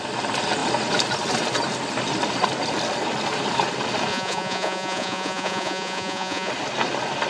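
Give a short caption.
Car tyres rolling over a gravel road, heard from inside the cabin: a steady crunching rumble with small stones ticking against the car.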